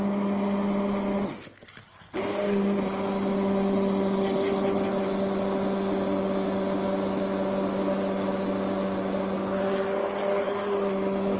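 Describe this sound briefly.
Electric stick (immersion) blender running in a stainless steel pan of soup, puréeing it smooth.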